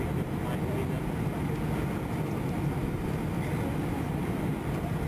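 Cabin noise inside an Airbus A320-212 taxiing: the engines running at low taxi power together with the low rumble of the aircraft rolling over the taxiway, steady throughout.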